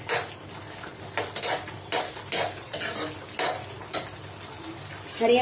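A spatula stirring and scraping thick tamarind vegetable gravy (kootu) in a metal kadai on the stove, in about ten uneven strokes.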